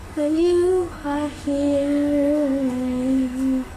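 A girl singing without accompaniment: a short phrase, then one long held note that steps down slightly near the end.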